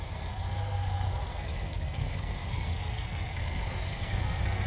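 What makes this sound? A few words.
track loader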